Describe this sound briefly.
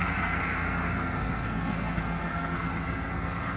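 Kubota tractor's diesel engine running steadily under load while its front-mounted Kuhn mower conditioner cuts ryegrass.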